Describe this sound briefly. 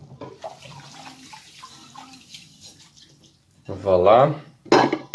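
Dinner plates being washed by hand in a kitchen sink.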